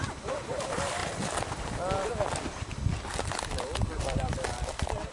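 Indistinct voices of people talking, mixed with irregular clicks and knocks of footsteps and rustling through dry scrub brush.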